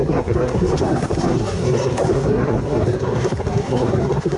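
Wind buffeting the microphone as a bicycle rides along a paved cycle track, a steady low rumble dotted with irregular clicks and rattles from the bike.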